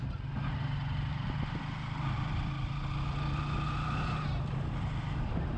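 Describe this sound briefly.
Motorcycle engine of a tricycle taxi running steadily under way, heard from the sidecar, with a continuous low drone.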